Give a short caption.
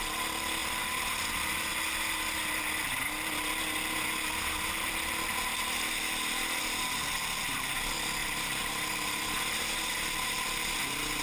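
Enduro motorcycle engine running under way on a rough dirt track, its pitch rising and falling as the throttle is worked.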